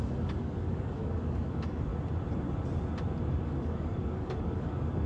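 Steady roar of a turbofan jet airliner in flight, heard inside the cabin at a window seat beside the engine: engine and airflow noise, strongest in the low end, with a few faint ticks.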